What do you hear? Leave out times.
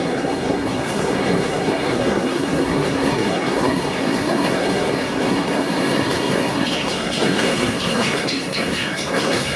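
Freight train of covered hopper cars rolling past, steel wheels running over the rails.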